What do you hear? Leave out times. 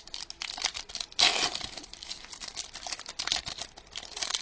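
A foil trading-card pack wrapper crinkling and being torn open.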